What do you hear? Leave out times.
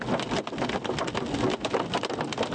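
Hail and rain pelting a moving vehicle, a dense, continuous crackle of sharp hits.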